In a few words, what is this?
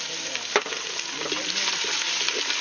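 frying food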